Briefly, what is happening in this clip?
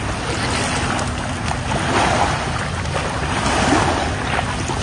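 Sea waves washing on the shore, swelling gently now and then, with wind rushing over the microphone.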